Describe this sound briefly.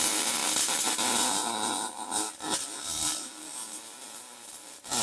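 MIG welding arc from an R-Tech MIG180 running on freshly fitted 0.8 mm wire.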